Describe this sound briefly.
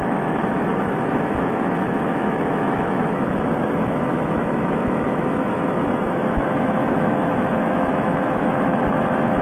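Paramotor trike's two-stroke engine (Fresh Breeze Monster) and propeller running steadily at cruise power in flight, mixed with rushing airflow: a constant drone.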